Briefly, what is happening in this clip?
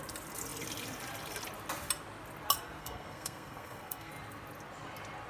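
Cooking water poured off a bowl of pasta into a stainless-steel sink, a fork holding the pasta back, running and splashing into the sink.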